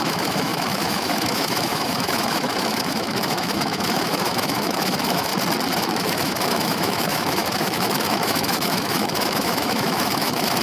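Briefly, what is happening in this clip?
Benelli TRK 702 X adventure motorcycle's parallel-twin engine running at road speed, mixed with a steady rush of wind noise over the microphone.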